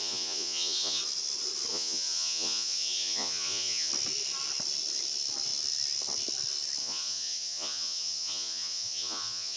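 A steady, high-pitched chorus of cicadas droning in a summer forest, with footsteps on stone steps knocking about every half second.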